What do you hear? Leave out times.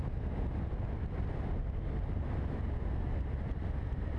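Cruiser motorcycle's engine running steadily at road speed, heard from a camera mounted on the moving bike, with wind rushing over the microphone.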